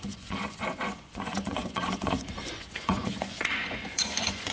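Metal tools clinking and scraping as a flywheel puller is threaded onto the flywheel of a Peugeot Speedfight 2 scooter engine, with two sharper metal knocks about three seconds in and a high, ringing metal clink near the end.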